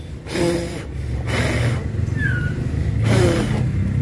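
A person blowing three short puffs of air onto a hand-held white-rumped shama fledgling, parting its breast feathers to see whether the chest is still full, a check for a thin, sickly bird. A brief, high falling chirp comes about midway.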